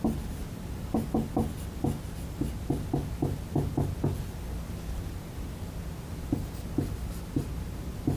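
Whiteboard marker tapping and rubbing on a whiteboard as an equation is written: quick runs of short taps in the first half, then a few spaced-out taps near the end.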